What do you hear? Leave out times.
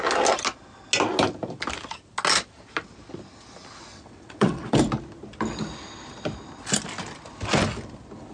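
Craft supplies being handled and moved about on a work table: scattered clicks, knocks and rustles at irregular intervals.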